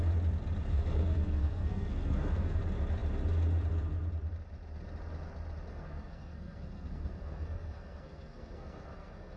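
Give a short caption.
Scania R520's V8 diesel engine running as the truck drives slowly, with a deep low rumble and road noise, heard from a camera mounted on the outside of the truck.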